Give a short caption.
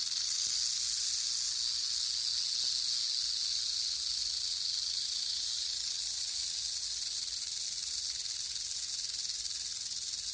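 Diamondback rattlesnake shaking its raised tail rattle: a continuous high buzzing hiss that holds steady without a break, the snake's defensive warning.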